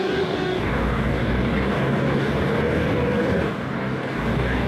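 Humvee diesel engine idling, a steady low hum. The sound changes abruptly about a second in and again near the four-second mark.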